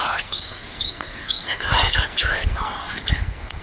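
A woman's quiet, breathy voice, close to a whisper, with faint short high chirps in the first half. A single sharp click sounds just before the sound cuts off.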